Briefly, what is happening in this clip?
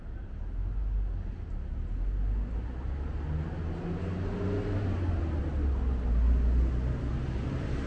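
Street traffic: motor vehicle engines running close by on the road.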